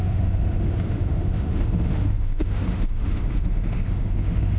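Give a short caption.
1992 Ford F-150 pickup driven through tight figure-eight turns, its engine and drivetrain running steadily as heard from inside the cab. The tight turns test the newly installed Spartan locker in the Ford 8.8 rear differential for ratcheting.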